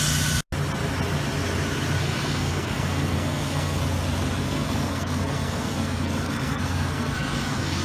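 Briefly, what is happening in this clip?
Golf-course maintenance machinery: a utility vehicle towing a trailer-mounted debris blower, a steady rush of noise with a thin high whine that slowly fades.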